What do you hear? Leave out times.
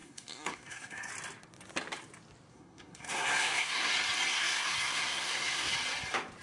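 Sun Joe reel lawn mower cutting tall grass.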